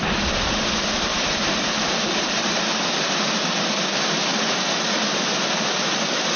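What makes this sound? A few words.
waterfall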